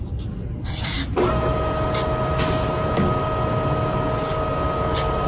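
Wilton radial arm drill's electric motor switching on with a clunk about one and a half seconds in, then running with a steady whine. A second click comes about two seconds later.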